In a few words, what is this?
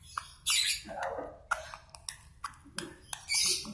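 lovebird chick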